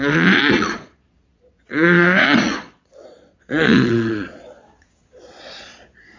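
A man clearing his throat and coughing in three loud voiced bouts about two seconds apart, followed by quieter breathing.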